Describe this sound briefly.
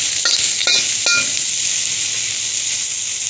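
Vegetables stir-frying in a hot wok: a steady sizzle with a metal spatula repeatedly scraping and clanking against the pan.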